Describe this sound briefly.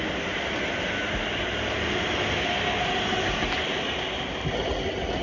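ScotRail electric multiple unit running past along the platform.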